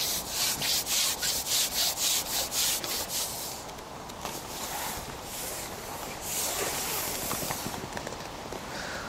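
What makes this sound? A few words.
fishing pole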